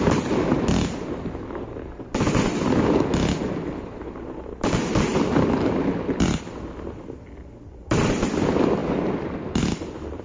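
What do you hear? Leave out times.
Professional aerial fireworks display.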